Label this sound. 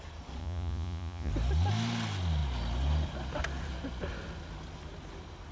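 car engine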